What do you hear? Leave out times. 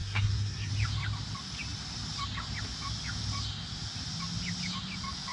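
Silkie hens and chicks clucking softly with short calls while pecking at grain on the ground.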